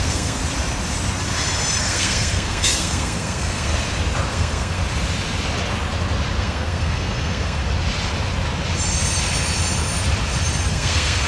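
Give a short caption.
Freight cars, tank cars and covered hoppers, rolling slowly past with a steady low rumble of wheels on rail. High-pitched wheel squeal comes and goes several times.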